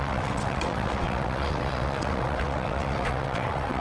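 Tennis ball being hit with rackets and bouncing during a rally: a few sharp, short pocks about a second or so apart, the clearest about half a second in and near the end, over a steady low background rumble.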